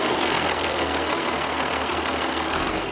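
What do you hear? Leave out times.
A large four-wheel-drive farm tractor's diesel engine running as it drives over chopped grass, packing silage in a bunker silo.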